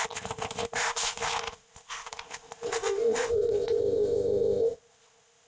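Telephone ringback tone from a phone on speaker: one steady beep lasting about two seconds, starting about three seconds in, as the redialed call rings. Before it, a second or two of indistinct noise.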